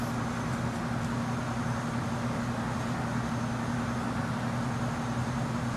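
Steady low hum with two droning tones, the constant air-handling and machinery noise of an indoor shooting range.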